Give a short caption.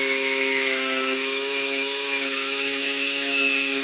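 Electric jigsaw cutting a curve through pine boards: the motor runs with a steady whine over the buzz of the reciprocating blade.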